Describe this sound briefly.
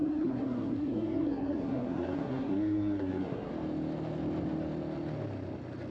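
Farm motorbike engine running under way over a rough dirt track, its revs rising and falling over and over as the throttle is worked.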